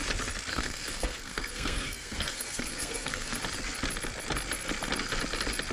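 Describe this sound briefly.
Commencal full-suspension mountain bike rolling fast downhill over dirt, roots and rock: steady tyre noise and rattling from the bike, with sharp knocks now and then as it hits roots and stones.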